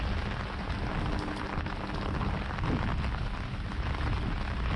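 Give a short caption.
Heavy rain falling steadily, with a low rumble of wind buffeting the microphone.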